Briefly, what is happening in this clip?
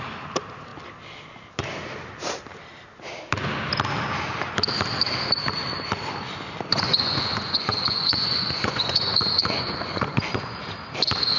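Basketball being dribbled on a hardwood gym floor, a series of sharp bounces.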